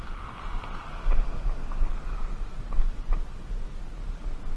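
Wind buffeting the microphone: a low, gusty rumble that surges about a second in and again around three seconds, with a few faint clicks.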